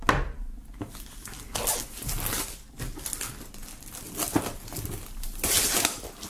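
Plastic shrink-wrap film being peeled and pulled off a cardboard box, crinkling and tearing on and off.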